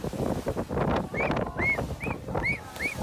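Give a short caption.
Water rushing and splashing along the hull of a moving boat, with wind buffeting the microphone.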